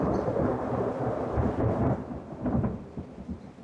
The first spring storm. The sound of rain, birds singing, thunder. April 2020.